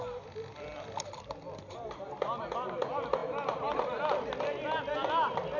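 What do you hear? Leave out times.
Several men's voices talking at a distance, overlapping, with no single clear speaker.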